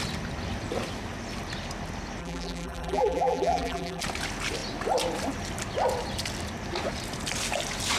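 Rubber boots splashing and sloshing through shallow muddy floodwater, with a few short chirps about three, five and six seconds in, the first the loudest.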